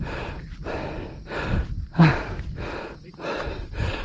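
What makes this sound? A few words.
breathing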